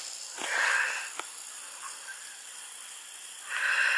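A person's faint breathing, two soft breaths about three seconds apart, with one light click in between.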